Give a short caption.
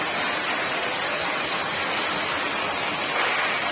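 Continuous fryer full of chicken nuggets, oil sizzling and bubbling in a steady rain-like hiss, with slight swells a few times.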